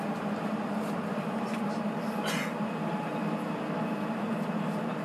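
Sapporo subway Tozai Line 8000 series rubber-tyred train running at speed between stations, heard from inside the car as a steady drone of tyres and running gear. A brief hiss about two and a half seconds in.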